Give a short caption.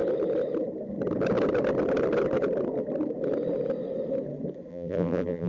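Muffled underwater noise from a camera below the surface.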